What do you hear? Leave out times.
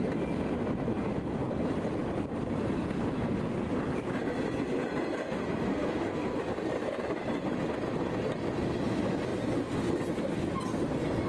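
CSX freight train cars rolling past at close range: a steady, loud rumble of steel wheels on the rails.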